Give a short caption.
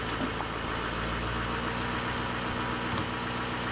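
GMC 3500 pickup's engine idling steadily.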